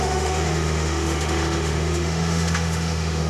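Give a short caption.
CAT Challenger MT765B rubber-tracked tractor's diesel engine running steadily under load while pulling a disc harrow through corn stubble. Its pitch shifts a few times.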